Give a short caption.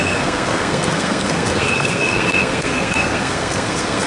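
Outdoor background hiss.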